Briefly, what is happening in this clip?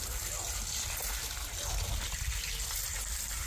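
A steady stream of running water pouring into a steel bowl of cut jackfruit pieces and splashing, while a hand stirs the pieces to wash them.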